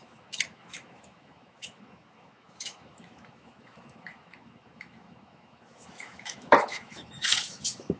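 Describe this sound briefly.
Hand and power tools fastening a cable nut onto a truck battery terminal. Faint clicks and handling of the hardware come first.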